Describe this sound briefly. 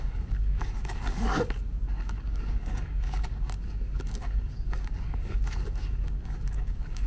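Paper packaging being handled and opened: scattered scrapes, rustles and light clicks.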